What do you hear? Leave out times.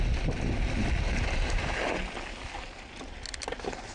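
Wind buffeting the camera microphone and a Yeti SB6c mountain bike rattling over a dirt trail at speed, with scattered sharp knocks from the bike.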